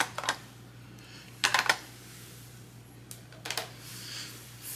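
Hard plastic ink pad cases clicking and knocking as they are handled, opened and set down: a few sharp clicks in the first half-second, a cluster of clicks a little under two seconds in, and a few more around three and a half seconds.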